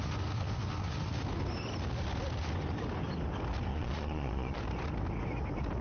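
Motorcycle on the move: steady wind rushing over the microphone with the engine's low running underneath.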